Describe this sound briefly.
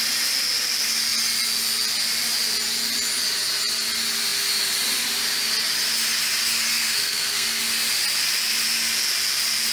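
Angle grinder with a wire cup brush spinning up and brushing a stick-welded pipe joint, cleaning the 7018 weld pass.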